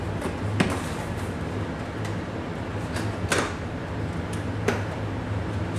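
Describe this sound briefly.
Cardboard motherboard retail box being handled and opened: scattered light knocks, taps and rustles of the box, its flap and inner packaging.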